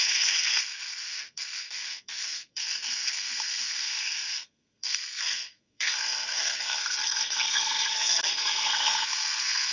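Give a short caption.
Mini 1x30 belt sander running with a finer-grit belt while a steel knife blade is held against it, a steady grinding scrape. This is the edge being sharpened further and the burr taken off.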